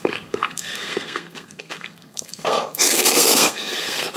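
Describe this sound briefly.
Close-miked mouth sounds of eating black-bean instant noodles (Chapagetti) with kimchi.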